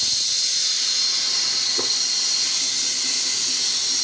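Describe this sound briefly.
Large band saw running with a steady high-pitched whine and hiss as a log is fed through the blade.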